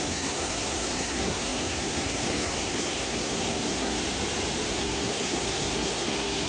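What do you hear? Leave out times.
The Pliva waterfall, a 22-metre fall into a pool, rushing steadily with an even hiss of falling water.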